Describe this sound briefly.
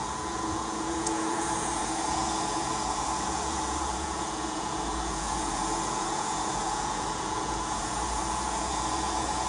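Hand-held hair dryer blowing steadily, with a constant motor hum under the rush of air.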